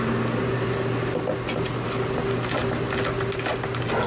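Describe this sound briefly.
Cordless drill boring holes into plywood: a few short bursts.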